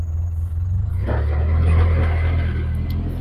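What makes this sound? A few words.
vehicle engine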